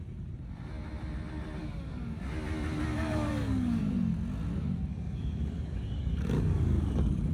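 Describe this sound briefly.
A long stream of motorcycles riding past in procession with a steady engine rumble.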